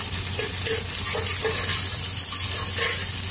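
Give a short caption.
Sliced onions sizzling in hot oil in a stainless steel pot, with a metal spoon stirring and scraping against the pot over and over.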